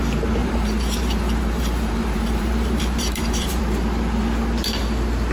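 Steady low hum with a few faint clicks and taps of metal transmission parts being handled while lube is applied to them.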